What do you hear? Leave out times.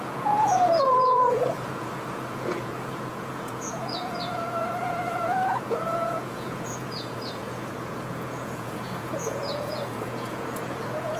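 Chickens in a coop clucking and calling.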